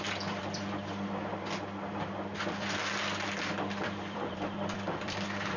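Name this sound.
plastic wrapping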